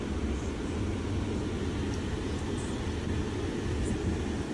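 Steady low rumble and hiss heard inside the cabin of a Mercedes-Benz E 350 sedan.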